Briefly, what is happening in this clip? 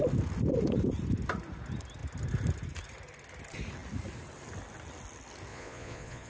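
Riding a bicycle on a paved path: wind rumbling on the microphone and the bike's rattle and tyre noise.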